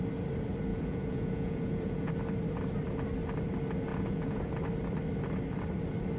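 Cabin noise of a Boeing 737-900 with its CFM56 jet engines running while it taxis: a steady, loud low rumble with a constant hum over it. A few faint ticks or rattles come through in the middle.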